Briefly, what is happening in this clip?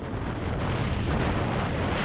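Wind buffeting an action camera's microphone during a fast ski descent on a groomed piste, a loud steady rush mixed with the hiss and scrape of skis on firm snow.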